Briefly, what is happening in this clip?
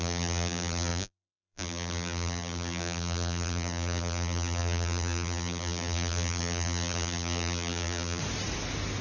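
Heavy rain pouring onto a wet paved road: a steady, even hiss.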